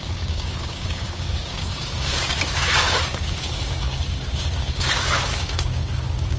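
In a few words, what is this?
hose water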